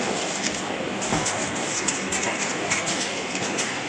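Rotary bottle-feeding table and chain conveyor running with a steady mechanical noise, small bottles clicking and knocking against each other and the guide rails in irregular ticks several times a second.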